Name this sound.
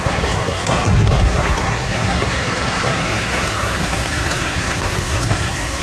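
wind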